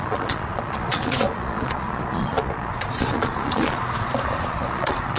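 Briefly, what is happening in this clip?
Irregular clicks, clinks and light knocks of an ATOS VQ rigid-wing hang glider's frame tubes and fittings being handled as the wing is broken down.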